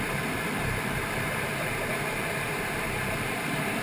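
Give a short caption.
Steady jet engine and airflow noise heard inside the cockpit of a MiG-29UB in flight, from its two Klimov RD-33 turbofans.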